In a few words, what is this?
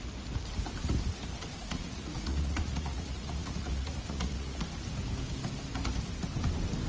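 rain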